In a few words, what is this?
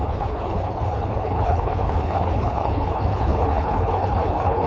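subway train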